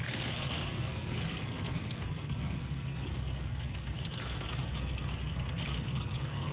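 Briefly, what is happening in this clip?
Car engine and tyres heard from inside the cabin as it drives slowly over a cobblestone street: a steady low rumble.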